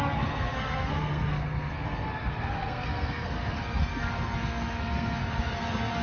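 Distant whine of a HobbyKing Aquaholic V2 electric RC speedboat's brushless motor running on the water, a thin tone that dips slightly in pitch, over a steady low rumble.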